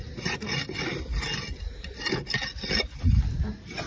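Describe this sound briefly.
Irregular scraping and rubbing strokes of caked dirt being scraped off a tractor.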